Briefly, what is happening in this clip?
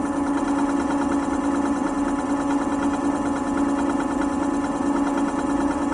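Cycleboard Rover Gen 2 electric scooter's rear-wheel motor spinning the lifted wheel at a steady speed: a steady electric whine with a fast repeating rub. Something is hitting as the wheel turns, which the owner puts down to the brake calipers touching or to something in the motor.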